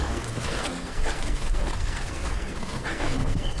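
Shetland pony's hooves and people's footsteps walking on arena sand: soft, irregular steps over a low rumble.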